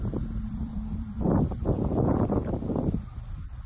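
Wind rumbling on the microphone, with a thin steady low hum for the first second and a half and a louder gust from about a second and a half to three seconds in.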